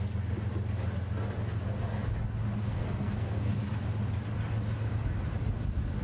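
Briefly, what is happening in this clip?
Freight train of boxcars and tank cars rolling steadily past: a loud, continuous rumble and clatter of steel wheels on the rails.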